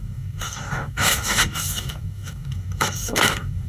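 Cardstock being handled, giving a few short rustles and scrapes, the sharpest about three and a half seconds in.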